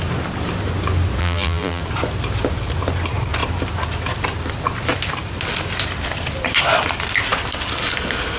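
Close-miked sounds of a person eating fried chicken: chewing with small scattered clicks, then several sharp crunchy bites in the second half.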